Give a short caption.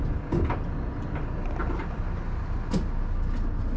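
Scattered knocks, clicks and footfalls of someone moving about inside a curtain-sided truck trailer beside a strapped-down car, over a steady low hum.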